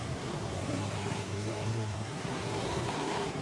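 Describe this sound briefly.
Several V8 demolition derby cars revving hard at once, their engines rising and falling in pitch over one another.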